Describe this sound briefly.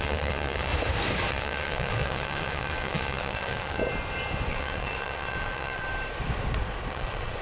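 Tail end of a long freight train of autorack cars rolling away on the rails, its rumble fading steadily.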